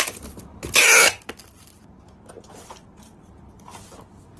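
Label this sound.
packing tape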